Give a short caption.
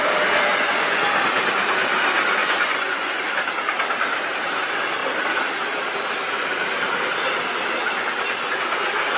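Freight train of open goods wagons rolling past.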